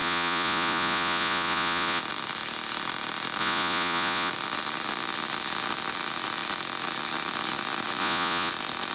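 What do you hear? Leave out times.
Wire-feed (MIG-type) welder arc laying one continuous bead on square steel tubing.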